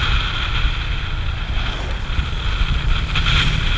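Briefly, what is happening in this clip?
Motorbike ride at road speed: wind rushing and buffeting over the microphone, with the bike's engine running steadily underneath.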